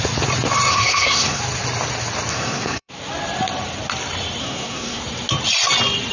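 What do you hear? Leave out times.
Steel ladle scraping and scooping thick hog-plum (amra) chutney in a metal wok and spooning it into a glass bowl, with three louder scrapes and a few sharp clinks over a low steady hiss.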